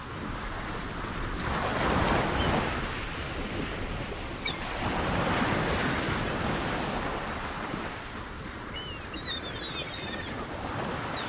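Wind and choppy river water: a steady rushing noise that swells and eases in gusts, with wind buffeting the microphone. A few faint high chirps come in about nine and a half seconds in.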